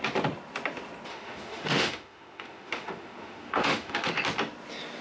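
Plastic vent covers being pressed back into an RV air conditioner's ceiling return grille: light clicks, one sharper knock about two seconds in, and a short clatter of knocks about four seconds in.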